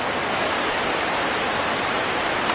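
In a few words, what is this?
ambient noise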